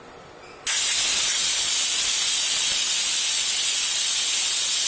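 Pressure cooker's first whistle: steam blasts out through the weight valve as a loud, steady hiss that starts suddenly about a second in, spitting lentil froth around the weight. The cooker has come up to full pressure.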